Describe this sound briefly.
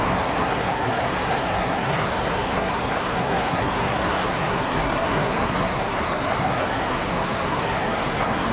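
Steady rushing of flowing creek water, an even hiss that holds level without swells or breaks.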